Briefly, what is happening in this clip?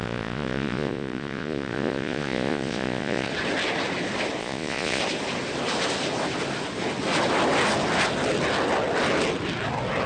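US Navy F-5N Tiger II fighters, each powered by twin J85 turbojets, running at takeoff power on their takeoff roll.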